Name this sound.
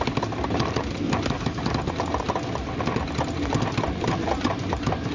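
power hammer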